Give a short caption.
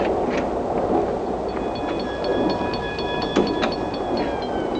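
Passenger railroad car running: a steady rumble with occasional clicks and knocks.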